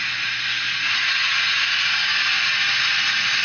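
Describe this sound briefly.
Sound decoder of a Piko H0 model G1206 diesel locomotive playing a diesel engine idling through the model's small speaker.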